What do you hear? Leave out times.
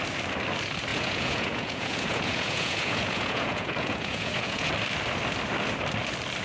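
A large sheet of UV greenhouse plastic film crackling and rustling continuously as it is unrolled and pulled over the greenhouse frame, with dense little crinkles and snaps.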